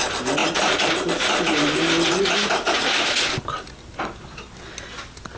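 A hand file rasping on the edge of a pure gold tube bangle in quick back-and-forth strokes, stopping about three seconds in, followed by a few faint ticks.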